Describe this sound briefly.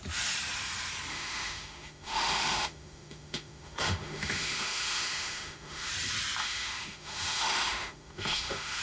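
Steam iron's soleplate rubbing back and forth over a clear sheet on a perler bead pegboard while fusing the beads.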